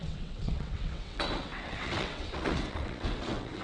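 Handling noise of a camera being picked up and carried: a low rumble with a few soft knocks and bumps.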